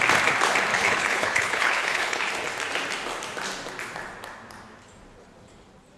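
Audience applauding, the clapping loud at first and then dying away over the last few seconds.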